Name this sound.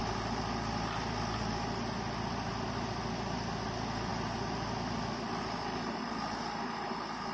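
backhoe loader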